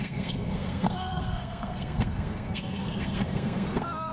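Hard-court tennis rally: racket strings hitting the ball back and forth, with tennis shoes squeaking on the court and a player grunting on his shot about a second in and again about four seconds in, over a low, steady crowd hum.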